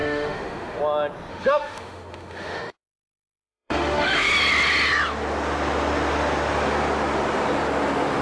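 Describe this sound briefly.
A high-pitched voice cries out in several short calls, some gliding upward.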